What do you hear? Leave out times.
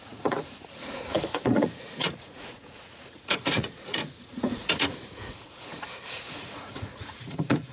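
A run of irregular knocks, thuds and rustles from something being handled close to the microphone.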